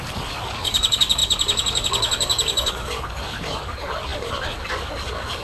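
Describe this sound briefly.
Continuous mixed calling from a nesting waterbird colony of egrets, roseate spoonbills and cormorants.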